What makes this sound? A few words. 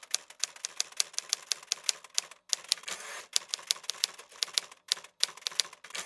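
typewriter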